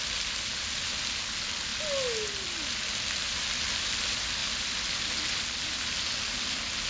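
Splash-pad water jets and a fire-hydrant sprayer spraying and splashing onto the wet pad: a steady hiss of falling water.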